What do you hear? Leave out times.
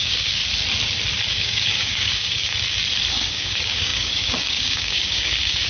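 Food frying with a steady, unbroken sizzle.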